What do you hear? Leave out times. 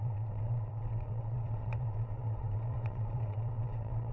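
Steady wind and road noise from a bicycle in motion, picked up by a handlebar-mounted GoPro Hero 4 action camera, with scattered small clicks and rattles from bumps in the paved path.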